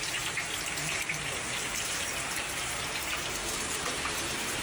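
Hot oil sizzling steadily with scattered crackles and pops as batter is piped from a metal press into a wide pot and deep-fries.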